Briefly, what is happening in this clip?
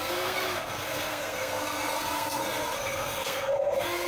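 Huina 1550 remote-control excavator's small geared electric motors whirring as the upper body swings and the boom moves.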